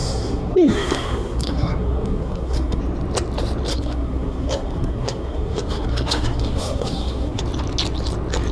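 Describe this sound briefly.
A person eating close to the microphone: steady chewing with many short, crisp crunches and clicks of bites of crunchy food.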